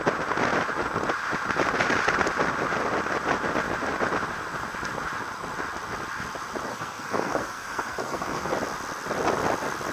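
Wind rushing over a bike-mounted action camera's microphone as the rider rolls along in a racing bunch, a steady hiss flecked with many faint ticks and crackles.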